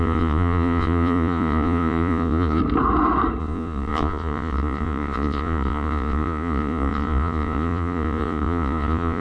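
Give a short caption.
Mountain bike being ridden along a path: a steady rumble of tyres and riding noise.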